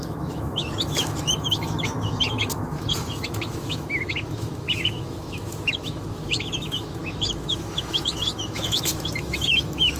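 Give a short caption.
A group of ducklings peeping continuously, many short high peeps overlapping one another, over a low steady hum.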